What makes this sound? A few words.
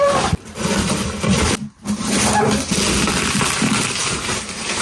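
plastic film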